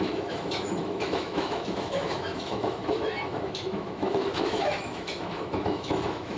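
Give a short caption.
Inside a JR West 227 series electric train.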